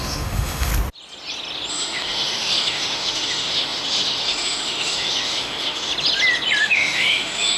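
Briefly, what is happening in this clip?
A chorus of many small songbirds chirping and whistling over a soft outdoor hiss.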